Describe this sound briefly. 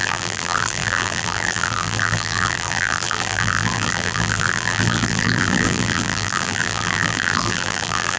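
Steady rain.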